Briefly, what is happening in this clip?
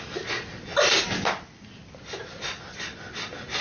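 A girl panting fast and hard while crouched, deliberately hyperventilating to make herself faint.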